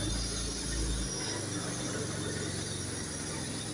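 A steady high-pitched buzz running throughout, with low wind rumbles on the microphone.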